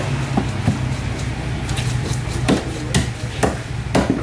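A knife cutting raw fish flesh on a wooden chopping block. The blade knocks the wood in irregular sharp taps, about two a second.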